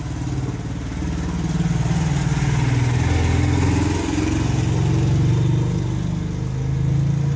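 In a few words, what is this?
vehicle engine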